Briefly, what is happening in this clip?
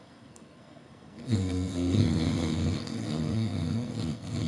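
A person snoring: a faint breath early on.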